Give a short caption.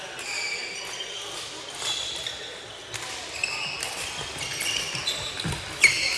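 Badminton play: rackets striking the shuttlecock and shoes working on the court floor, a string of sharp clicks and knocks.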